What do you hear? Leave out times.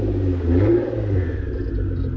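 Twin-turbo Infiniti G35 coupe's VQ35DE V6 running steadily through its Motordyne exhaust.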